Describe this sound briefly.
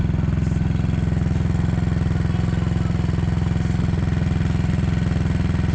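Honda XRM 110's single-cylinder four-stroke engine idling steadily after being started up.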